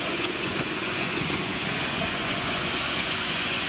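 Engine of a miniature-railway locomotive running steadily as it hauls a train of passenger cars along the track.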